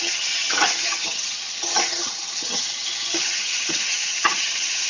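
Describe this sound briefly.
Small whole potatoes sizzling in hot oil and spice paste in an aluminium pan.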